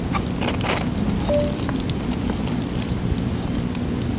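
Mostly quiet, with a few faint scattered clicks and taps as graham crackers and a roasted marshmallow are handled and set down on a wooden board.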